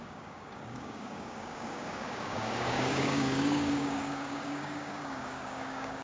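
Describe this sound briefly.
A car approaching along the highway and passing close by.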